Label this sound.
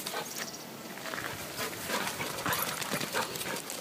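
footsteps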